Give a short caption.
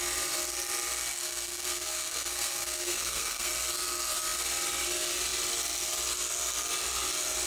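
Electric pet hair clippers buzzing steadily as they shave a cat's fur.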